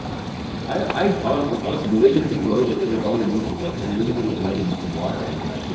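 A second person talking faintly, away from the microphone, over the steady trickle of the indoor pond's stream.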